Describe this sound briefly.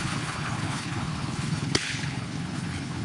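Steady low hum of a motor engine running in the background.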